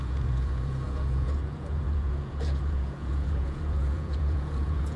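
Tour boat's engine running under way, a steady low drone that starts to pulse about twice a second after a couple of seconds.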